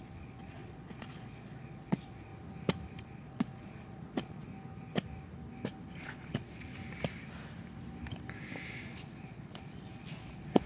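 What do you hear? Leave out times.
Crickets chirping steadily in a fast pulsing trill, with scattered short knocks of soil being dug out of a hole by hand.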